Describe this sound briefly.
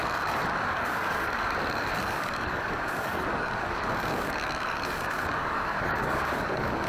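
Steady road noise of a moving car heard from inside the cabin: tyre roar, engine and wind, with a faint high steady whine. It eases slightly as the car slows through a curve.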